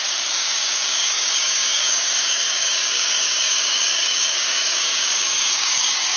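Metro electric chainsaw cutting through a log, its motor running with a steady high whine under the noise of the chain biting into the wood.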